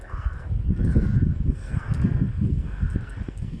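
Wind buffeting a handheld camera's microphone in uneven gusts, with a low rumble.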